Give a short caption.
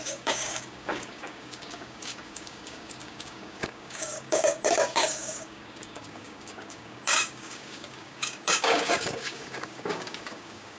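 Metal potato masher scraping and knocking against stainless steel bowls as mashed sweet potato is scooped from one bowl into another.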